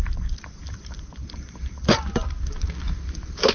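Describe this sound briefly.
A handful of sharp clinks and knocks.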